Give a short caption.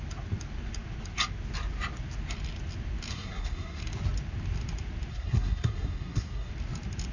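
Light, irregular clicks and ticks of plastic twist-on aluminum-to-copper wire connectors (Marrette 63) being handled and twisted onto wire splices.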